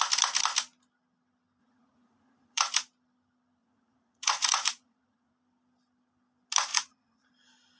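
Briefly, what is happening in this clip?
X-Shot blowback toy blaster pistol being worked by hand.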